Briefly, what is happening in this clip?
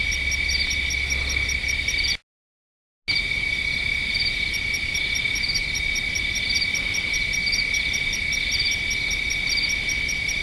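Night-time chorus of crickets and other insects.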